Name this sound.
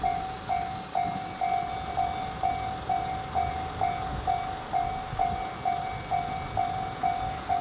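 crossing bell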